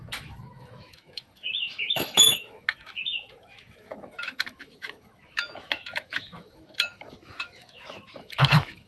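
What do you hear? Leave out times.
Small clicks and taps of hands and a screwdriver working on a washing machine motor's metal housing and wires.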